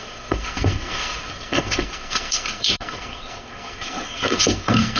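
Irregular knocks and clatter of wooden blocks and offcuts being handled and set down on a plywood floor, with the loudest knocks about half a second in, near the middle and again about four and a half seconds in.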